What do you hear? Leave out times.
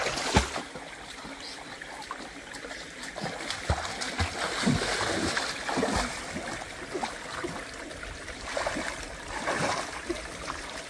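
Splashing in a shallow rocky stream as a person thrashes about in the water, over a steady trickle of flowing water.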